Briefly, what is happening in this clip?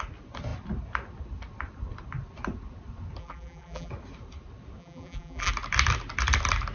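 Keychron Q1 mechanical keyboard with a brass plate, lubed Tealio V2 linear switches and MT3 keycaps being typed on. Scattered single key presses.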